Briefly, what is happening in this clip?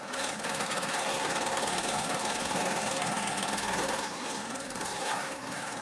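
Table-mounted jigsaw running, its blade going rapidly up and down with a steady mechanical chatter as it cuts a fretwork pattern in a wood board. The noise dips briefly a few times.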